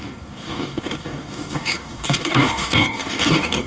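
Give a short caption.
Steel tire irons clinking and knocking against the rim of a spoked BMW R1200GS rear wheel as a tire bead is levered onto it by hand. The clinks are scattered and irregular.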